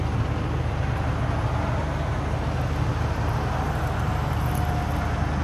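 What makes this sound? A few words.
traffic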